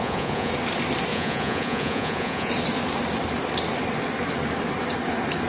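Petai (stink beans) frying in shallow oil in a nonstick pan: a steady sizzle, with one light click just after the start. The sound breaks off briefly near the end.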